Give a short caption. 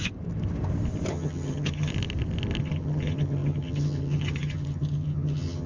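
Road noise inside a moving car's cabin.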